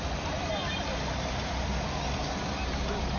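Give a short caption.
Steady low rumble of a car's engine and road noise heard from inside the cabin while driving slowly, with indistinct voices of people outside.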